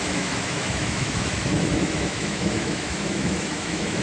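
Heavy rain falling steadily on clay tile roofs, with a low rumble of thunder rolling in about a second in and swelling around the middle.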